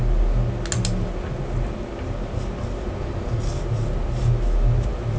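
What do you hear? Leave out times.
A few short, faint clicks from a computer mouse as the code is scrolled, over a low steady hum.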